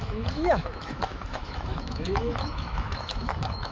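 Hooves of several Friesian horses walking on an asphalt road, an uneven clip-clop of sharp knocks a few times a second.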